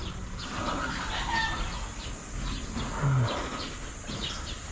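Farmyard chickens clucking softly with scattered short high chirps, and one brief low sound about three seconds in.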